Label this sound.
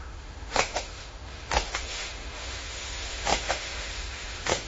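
plastic film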